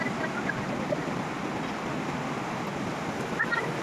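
Mountain river rushing steadily over rocky rapids. A short high sound rises briefly above the rush a little after three seconds in.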